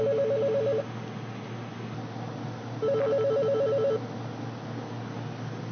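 Panasonic KX-TGM450S amplified cordless phone ringing for an incoming call at its low ringer setting: two rings, each a fast warble between two tones lasting about a second.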